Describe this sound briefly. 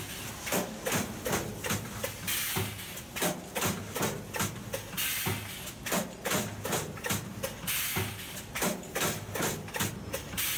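Automatic multi-head wire mesh welding machine running: its row of pneumatic weld heads cycling in a quick, regular rhythm of sharp clanks and air hisses over a steady hum.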